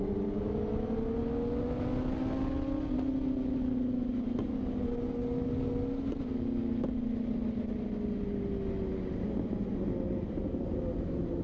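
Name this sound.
motorcycle engine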